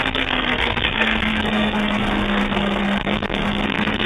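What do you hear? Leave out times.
A sportbike engine runs hard at track speed under heavy wind rush, its note shifting as the rider works the throttle.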